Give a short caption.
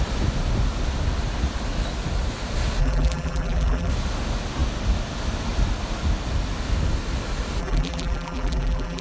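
Ocean waves washing onto a beach, a steady surf hiss, with wind buffeting the microphone in irregular low gusts.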